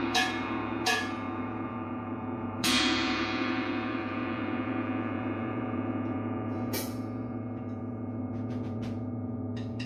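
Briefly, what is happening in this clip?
Gong playing: a steady ringing hum.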